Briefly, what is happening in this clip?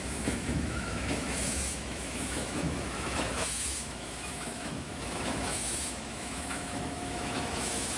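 Automatic chicken packaging machine running with a steady mechanical clatter.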